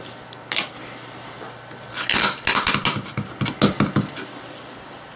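Hands handling clear plastic stamps and card stock on a craft table. There are a couple of light clicks about half a second in, then a quick cluster of clicks and rustles in the middle.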